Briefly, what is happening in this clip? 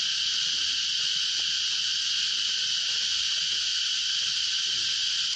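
Dense, steady insect chorus: an unbroken high-pitched hiss that holds level throughout.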